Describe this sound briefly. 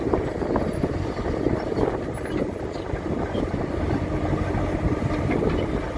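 Heavy earthmoving machines, a crawler bulldozer and a Cat M316 wheeled excavator, running with diesel engine noise and scattered knocks.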